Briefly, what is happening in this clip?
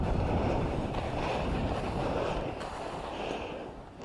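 Skis hissing and scraping through chopped-up powder snow on a downhill run, the noise swelling and fading over and over.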